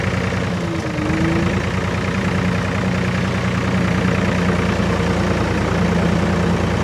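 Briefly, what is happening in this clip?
Forklift engine running under load, its note rising and falling several times as it lifts and moves bulka bags of wheat.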